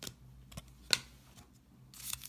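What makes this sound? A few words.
card pack wrapper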